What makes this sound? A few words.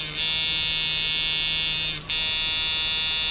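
tattoo machine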